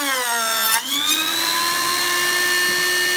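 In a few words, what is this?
power saw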